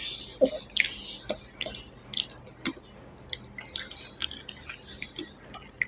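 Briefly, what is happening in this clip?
Wet chewing and lip-smacking of a person eating rice and vegetable curry by hand, close to the microphone. There are many short, moist clicks and squelches.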